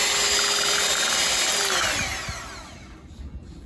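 Electric hand mixer running, its beaters churning thick sweet potato pie filling in a pot. About two seconds in it is switched off and its whine falls in pitch as the motor spins down.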